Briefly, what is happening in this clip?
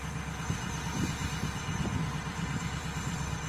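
Ford 6.0-litre Powerstroke V8 turbodiesel idling steadily at the exhaust tip, warming up after a cold start.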